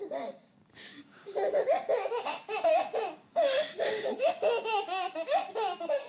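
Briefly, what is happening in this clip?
Toddler laughing in three long bouts of quick, high-pitched laughs.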